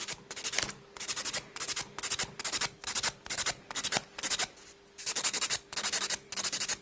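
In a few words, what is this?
nail file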